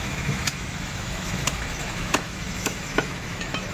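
A butcher's blade knocking on a wooden chopping block while chicken is cut into pieces: about six sharp, separate knocks, roughly half a second apart. A steady low rumble of traffic runs underneath.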